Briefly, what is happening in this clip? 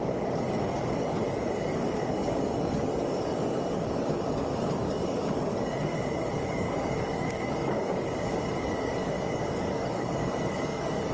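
New York City subway train running through a tunnel and into a station, heard from inside the front car: a steady, loud noise of wheels on rail.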